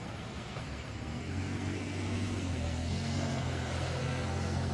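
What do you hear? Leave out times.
A car drives past close by.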